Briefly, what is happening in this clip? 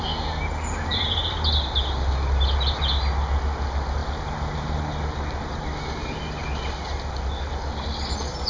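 Small birds chirping and singing in short, scattered phrases, over a steady low background rumble.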